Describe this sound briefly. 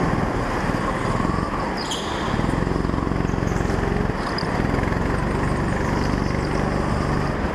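Go-kart engine running loud and close under an onboard camera.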